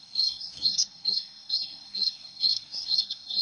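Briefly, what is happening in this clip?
Cuckoo chick begging.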